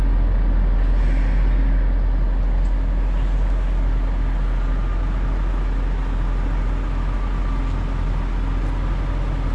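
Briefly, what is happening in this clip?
Lorry engine and road noise while driving: a steady low drone.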